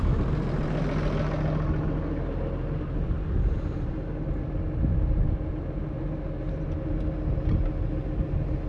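Case Puma tractor's diesel engine running steadily, with a brief higher whine joining near the end.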